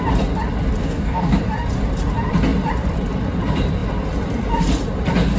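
Diesel railcar running along jointed rail on straight track, its wheels clacking over the rail joints in a steady rhythm over a continuous low running rumble.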